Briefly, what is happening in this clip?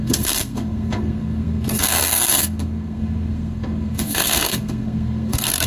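MIG welder tack-welding sheet steel.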